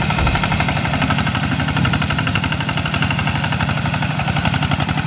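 Two-wheel walking tractor's single-cylinder diesel engine chugging steadily with a rapid, even knock while it pulls a trailer loaded with rice sacks across a muddy paddy field.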